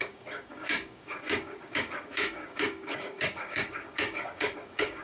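Light metal-on-metal taps, about two a second and evenly spaced, as a gear is driven down onto the steel spindle of a lathe headstock by tapping it on the shaft.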